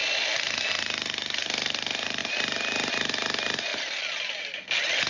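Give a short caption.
Electric demolition hammer (VEVOR 110-volt breaker) with a chisel bit hammering into hard rock.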